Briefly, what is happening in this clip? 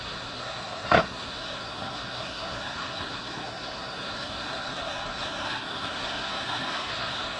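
Motorcycle engine running steadily at cruising speed, heard on board a moving bike with wind rushing over the microphone.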